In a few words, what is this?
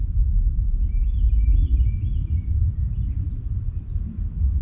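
bird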